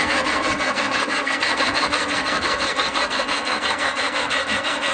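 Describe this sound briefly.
A turning tool cutting into a coconut palm log spinning on a wood lathe: a continuous scraping with a fast, even chatter over a steady hum.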